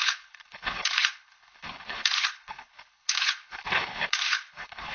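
Nikon F4 SLR firing in single-frame mode: each press gives a short clatter of mirror and shutter with the built-in motor drive advancing the film. It fires five times about a second apart, with a sixth release starting right at the end.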